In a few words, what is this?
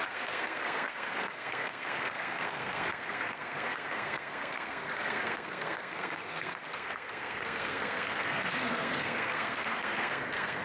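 applause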